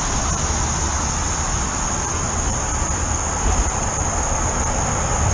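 A steady, high-pitched drone of summer insects, one even pitch held throughout, over a low rumble.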